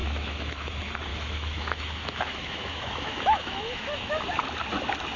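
Trout splashing at the pond surface as they take thrown fish food: many small, scattered splashes.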